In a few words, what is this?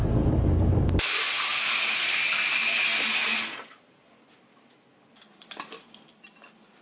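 water tap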